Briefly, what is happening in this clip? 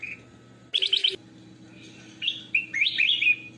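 Caged ruby-throated bulbul (kutilang emas) singing: bursts of short, clear, rapidly repeated whistled notes.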